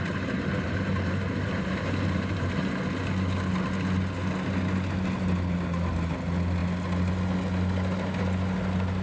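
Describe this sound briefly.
Kubota DC-70 combine harvester's diesel engine running steadily under load while the machine cuts rice on its tracks through mud.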